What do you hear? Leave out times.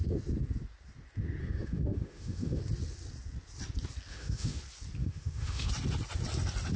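Siberian husky panting close by, over a low, uneven rumble on the microphone.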